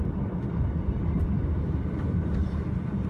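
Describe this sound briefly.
Bernina Express train running along the track, heard from inside the carriage: a steady low rumble of the running gear with a faint high whine.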